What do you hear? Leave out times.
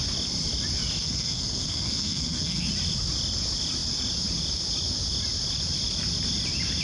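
Steady, high-pitched chorus of cicadas with a rapid pulsing under the drone.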